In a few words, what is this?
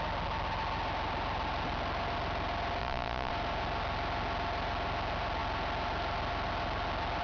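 diesel engine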